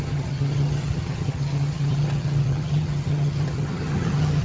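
A wire hand whisk beating thick batter in a glass bowl, under a steady low hum that grows louder about four seconds in.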